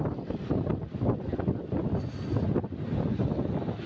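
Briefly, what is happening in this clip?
Loud wind buffeting on the microphone over the rumble of a moving vehicle, rising and falling in gusts.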